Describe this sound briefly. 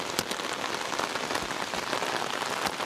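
Monsoon rain falling steadily: a dense hiss of rain with many individual drops ticking close by.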